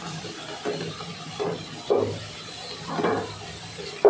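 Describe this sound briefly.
Hot oil sizzling steadily as coconut vadas deep-fry in a wok, with a few short louder sounds over it.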